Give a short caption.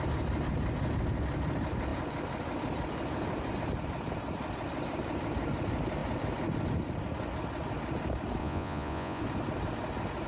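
Scania 124G 360 truck's straight-six diesel engine idling steadily.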